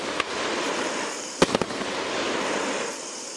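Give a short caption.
A 42-shot fan-cake firework (the Doremi 'Bloody Soul' 500-gram cake) firing, with sharp reports from shots and bursts over a continuous hiss and crackle.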